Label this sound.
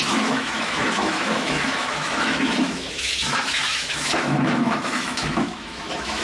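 water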